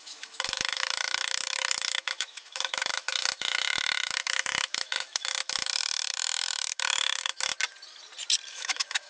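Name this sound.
power tool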